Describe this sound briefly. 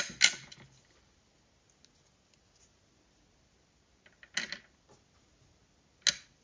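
Tiny plastic miniature pieces set down on a small plastic tabletop.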